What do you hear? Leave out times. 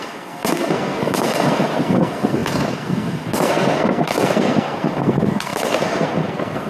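Fireworks going off: a long series of sharp bangs at irregular intervals, each trailing off in an echo, over a continuous crackle.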